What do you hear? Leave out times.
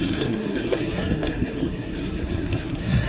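River current rushing and lapping close to a strap-on GoPro held near the water's surface.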